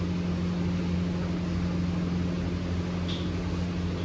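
Steady low machine hum with a constant low tone, unchanging throughout.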